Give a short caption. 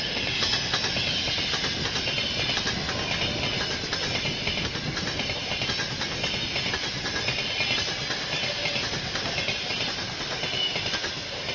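Express passenger train hauled by a ChS6 electric locomotive passing at speed: it grows louder on approach.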